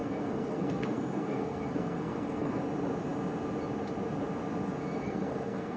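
New York City Subway R-32 train heard from inside at the front: a steady rumble with a few faint clicks.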